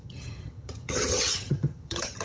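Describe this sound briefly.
A metal utensil scraping cake batter around a stainless steel stand-mixer bowl.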